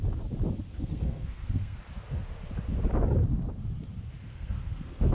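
Wind buffeting a GoPro action camera's microphone: a low rumble that rises and falls in gusts.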